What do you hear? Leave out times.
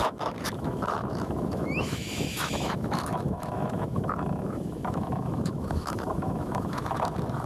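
An eagle calling from the nest.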